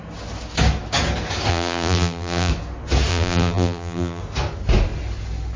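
A baking tray being put into an oven: a series of metal knocks and clatters from the tray, oven rack and oven door, the two sharpest about two and four and a half seconds in.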